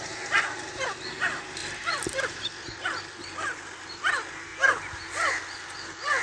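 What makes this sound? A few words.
francolin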